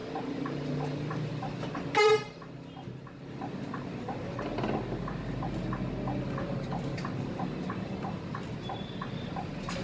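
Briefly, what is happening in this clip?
Cabin sound of a Scania K320 IA articulated bus driving in traffic: steady engine and road noise.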